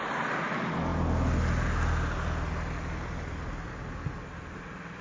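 A motor vehicle passing by: a low engine hum swells to its loudest about one and a half to two seconds in, then fades away.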